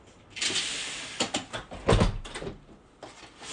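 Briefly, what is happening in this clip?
A room window being pulled shut.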